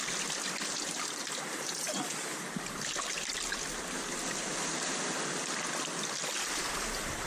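Hands splashing and swishing in a shallow seawater tide pool among lava rocks, with water trickling and lapping over the stones and a few sharper splashes.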